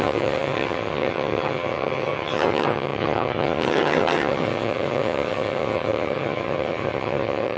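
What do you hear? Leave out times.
Hyundai hydraulic excavator's diesel engine running steadily.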